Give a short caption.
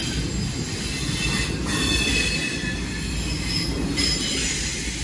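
Freight train cars rolling past with a steady low rumble, their wheels squealing against the rails in high tones that come and go.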